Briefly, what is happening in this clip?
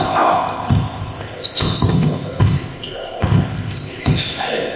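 Basketball bouncing on an indoor court floor during play, with voices calling out among the players.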